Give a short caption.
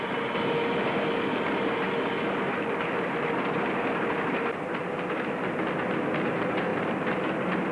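Steel strip mill coiler winding rolled steel strip into a coil.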